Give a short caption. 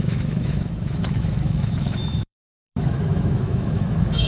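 A steady low engine hum runs underneath.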